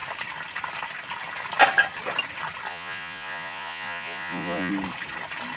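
Steel dishes and utensils clinking as they are washed by hand, with two sharp clanks about one and a half seconds in and lighter knocks otherwise. Water runs steadily underneath.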